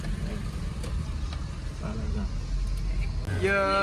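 Car cabin noise from a slowly moving car: a steady low engine and road rumble. Near the end it cuts off and a voice holds one long note that slowly falls in pitch.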